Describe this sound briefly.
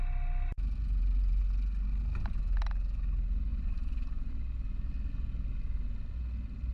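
A small motor running steadily, most likely the outboard driving an inflatable dinghy.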